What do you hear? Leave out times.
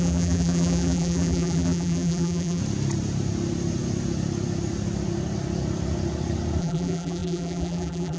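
Motor vehicle engine running.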